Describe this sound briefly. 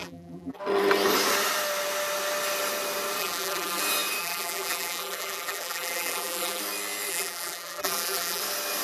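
Table saw ripping pine boards: the motor runs with a steady whine under the noise of the blade cutting through the wood.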